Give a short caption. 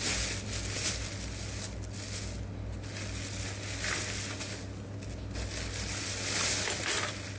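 Plastic packaging and paper manuals being handled, crinkling and rustling on and off.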